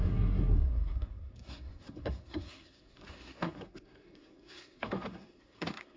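An engine running steadily and cutting off about half a second in, followed by scattered sharp clanks and knocks.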